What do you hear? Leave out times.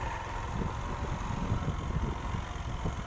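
Motorcycle engine running as the bike rides slowly along a rutted dirt track, with a dense low rumble throughout and a few short knocks from the rough ground.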